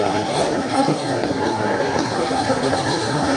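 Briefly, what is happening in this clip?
Allett C27 Evolution battery-powered reel mower running on the lawn, heard from about 30 feet away: a steady, exceptionally quiet whir from its electric drive and spinning cartridge.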